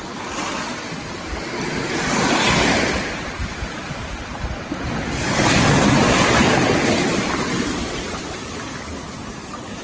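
Small waves breaking and washing up a sandy beach. The surf swells twice, the second time louder.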